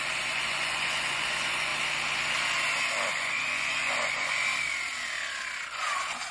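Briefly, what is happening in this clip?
Handheld electric circular saw cutting into a concrete curb block, running steadily under load, its pitch dipping and recovering several times as the blade bites into the concrete.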